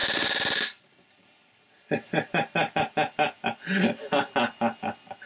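3D-printed FGC-6FA open-bolt gas blowback airsoft gun firing a single rapid full-auto burst lasting just under a second, with a heavier main spring and long-cycle bolt fitted. About two seconds in, a man laughs for about three seconds.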